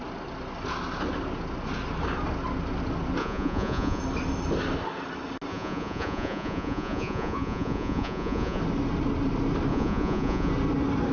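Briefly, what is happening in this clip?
British Rail Class 03 diesel shunter D2112 running with a train of wagons: a continuous engine rumble with frequent clanks and knocks from the wagons on the track.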